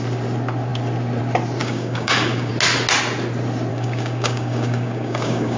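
Hands handling a Toshiba Satellite laptop's plastic case and parts during reassembly, giving small scattered clicks and three sharp, louder clicks near the middle, over a steady low hum.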